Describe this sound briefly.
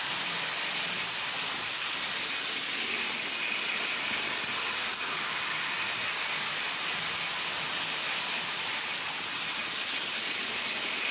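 Toy electric trains running on tinplate track.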